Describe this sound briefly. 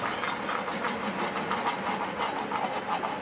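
Portobello mushroom sizzling and crackling as it sears in hot fat in a pan.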